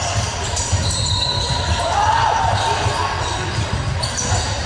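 Basketball bouncing on an indoor court during a game, with a steady background of voices and a couple of short squeaks a little after two seconds in.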